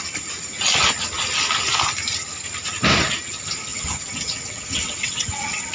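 Soft footsteps on bare dirt, about one a second, the loudest about three seconds in, over a faint steady high whine.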